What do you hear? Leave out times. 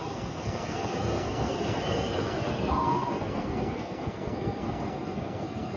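DART electric light rail train running along the platform with a steady rolling rumble.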